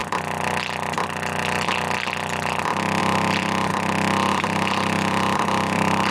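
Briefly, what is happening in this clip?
Bare 6x9 oval car speaker with no enclosure, playing a bass test track loud.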